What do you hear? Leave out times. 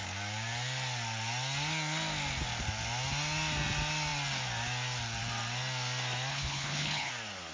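Two-stroke chainsaw cutting into a felled fan palm's trunk, its engine speed rising and falling again and again as the chain loads up in the cut.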